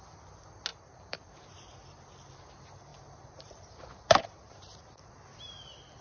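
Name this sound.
bat and ball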